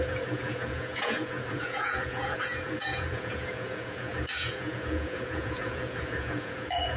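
Metal spoon stirring thick masala gravy in a metal kadhai, scraping and clinking against the pan several times, over a steady low hum.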